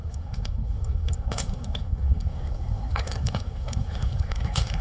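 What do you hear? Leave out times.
Wood fire crackling, with a few sharp pops scattered through, over a steady low rumble.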